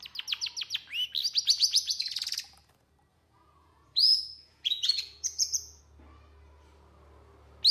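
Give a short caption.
Long-tailed shrike singing vigorously: fast rattling trills and quick harsh chattering notes in long runs.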